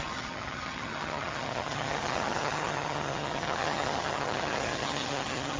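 Road traffic noise: a loud, steady rushing of passing cars that swells slightly after about two seconds.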